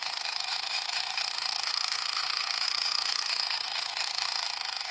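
Battery-operated toy M16 rifle firing with the trigger held: a continuous fast mechanical rattle, steady and high-pitched with no deep sound.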